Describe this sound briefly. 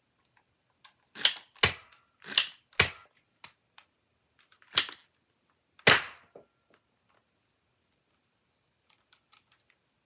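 Nerf Alphastrike Claw dart blaster being reloaded: a run of sharp plastic clacks, four in quick succession.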